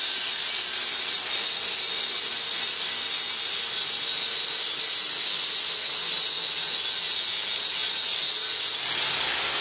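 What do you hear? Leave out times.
Handheld angle grinder running against steel bicycle frame tubing: a continuous harsh grinding with a high whine, its grit shifting a few times as the disc is worked along the metal.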